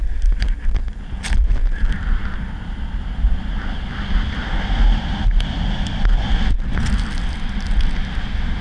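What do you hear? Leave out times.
Wind buffeting a helmet-mounted action camera during a downhill run on snow, a heavy low rumble over the hiss of sliding on snow, with scattered sharp clicks and knocks.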